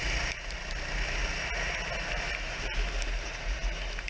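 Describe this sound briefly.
Racing kart engine running as the kart is driven at speed on a wet track, recorded by a camera mounted on the kart, with a heavy low rumble of wind on the microphone.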